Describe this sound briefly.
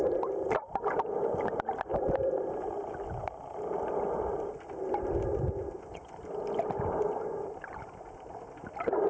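Muffled underwater sound picked up by a submerged camera.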